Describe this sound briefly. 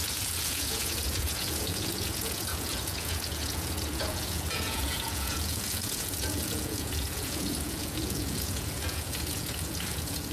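Shrimp fritters frying in olive oil in a cast-iron skillet: a steady sizzle with scattered small pops and crackles.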